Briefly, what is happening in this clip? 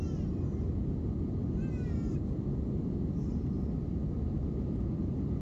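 Jet airliner cabin noise during climb-out: a steady, loud rush of engines and airflow heard through the fuselage.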